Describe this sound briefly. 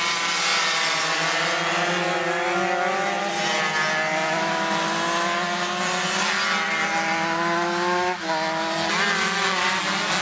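Several 125 cc underbone racing motorcycles at full throttle. Their overlapping engine notes climb in pitch and drop again and again as they pass, shift gear and come off the throttle for corners.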